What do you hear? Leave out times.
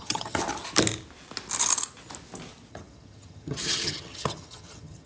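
Hands fitting pieces of card and small metal bulldog clips onto the corners of a book board.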